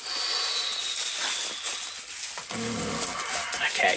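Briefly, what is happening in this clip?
Plastic bubble wrap rustling and crinkling softly as it is peeled off by hand.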